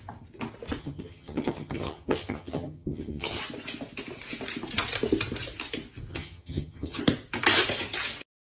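Cat scrabbling and scuffling on a wooden floor: a run of irregular clicks, scrapes and knocks, with the loudest knocks near the end before it cuts off.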